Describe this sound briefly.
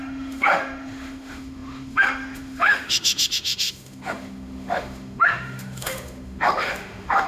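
Dogs barking in short, sharp barks while holding a cornered deer at bay.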